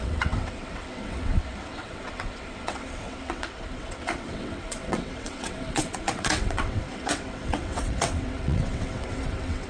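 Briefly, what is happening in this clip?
Irregular sharp clicks and taps of plastic housing parts of a Tefal steam iron being handled and fitted together by hand.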